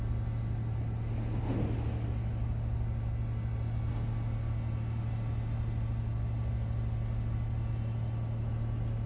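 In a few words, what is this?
ship engine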